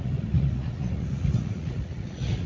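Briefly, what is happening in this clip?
Freight train of sliding-wall wagons rolling past, its wheels rumbling and clattering over the rails.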